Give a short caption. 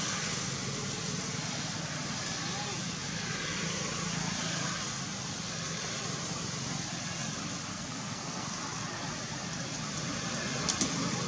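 Outdoor background noise of indistinct voices and road traffic.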